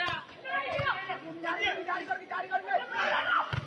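Players and onlookers shouting and chattering over a volleyball rally, with a few short thuds of the ball being struck, the clearest near the end.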